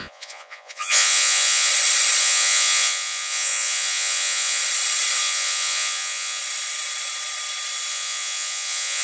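Shaper Origin handheld CNC router running at high speed as it cuts a circle in a walnut board: a steady high whine that starts suddenly about half a second in and eases slightly in level twice.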